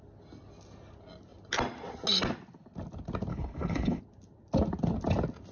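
Bundt cake pan and plate knocking down onto a countertop as the pan is flipped over, a sharp clatter about one and a half seconds in and a second one just after. Then several spells of hands patting and rubbing on the upturned pan to loosen the cake.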